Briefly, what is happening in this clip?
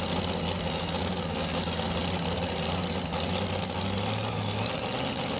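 Supercharged engine of a modified two-wheel-drive pulling truck idling at the starting line.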